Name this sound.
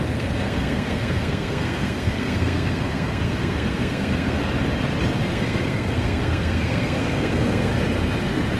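freight train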